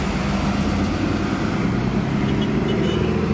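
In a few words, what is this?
bus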